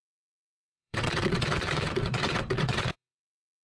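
Typewriter keys clacking in a rapid, uneven run. It starts about a second in and cuts off abruptly two seconds later.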